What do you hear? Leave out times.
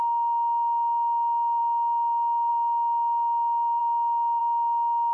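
Videotape line-up test tone played with the colour bars: one loud, steady, unbroken beep held at a single pitch.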